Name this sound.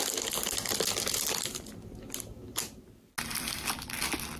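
packaging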